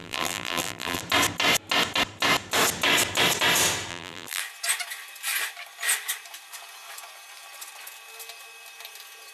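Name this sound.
staple gun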